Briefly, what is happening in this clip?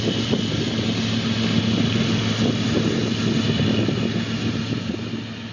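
Massey Ferguson 40 RS combine harvester running steadily while cutting wheat, a continuous engine and threshing drone with a low hum.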